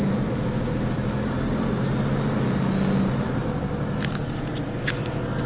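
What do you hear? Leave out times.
Mercedes-Benz Citaro G C2 articulated bus's diesel engine idling at a standstill.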